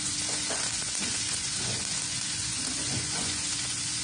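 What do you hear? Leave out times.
Chopped red onion frying in olive oil in a nonstick pan: a steady sizzling hiss with small pops, the onion being sweated until it turns golden.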